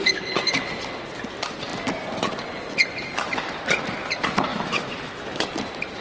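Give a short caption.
Badminton shoes squeaking in short high chirps and tapping on the court mat.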